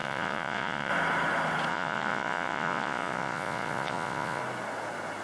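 New Holland 8560 tractor's six-cylinder diesel engine running steadily under load as it pulls a reversible plough. The engine note drops slightly about halfway through and grows a little quieter, with a single sharp knock about three and a half seconds in.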